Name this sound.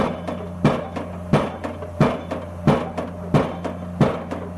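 pile driver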